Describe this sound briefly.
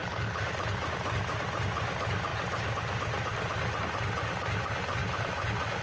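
Freshly rebuilt Mitsubishi Fuso D16 diesel engine idling steadily on a makeshift stand, out of the truck.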